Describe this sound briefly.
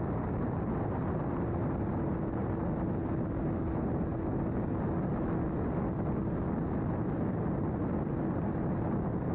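Heavy wind rush on an action-camera microphone at motorway speed, over the steady drone of a Suzuki GSX-R 750 K9's inline-four engine cruising in a high gear. The engine note creeps up slightly.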